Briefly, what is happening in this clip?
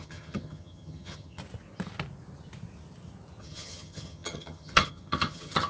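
Irregular clicks and taps with a few short rustling bursts, from tortillas being handled as they toast on a comal.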